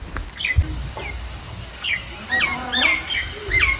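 Bird calls: a run of short chirps, each sliding downward in pitch, in the second half, with a single thump about a second in.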